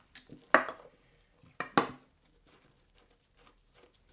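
A few sharp metal clinks and knocks as a hand tool and steel exhaust parts are handled: one loud clink a little under a second in, and two more close together about two seconds in, then faint ticks.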